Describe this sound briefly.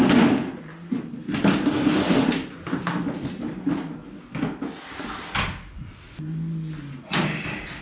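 A fractious domestic cat yowling and hissing in defensive aggression.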